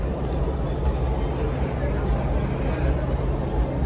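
Steady background noise with a low, even hum and indistinct voices.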